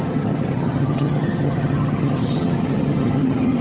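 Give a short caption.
Grocery store background noise: a steady low machine hum, with a few faint clicks.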